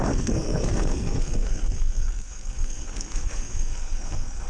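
Wind buffeting the camera's microphone as a mountain bike rolls fast down a gravel track, with tyre rumble and knocks and rattles from the bike over bumps. The rattling is busiest for the first two seconds, then eases.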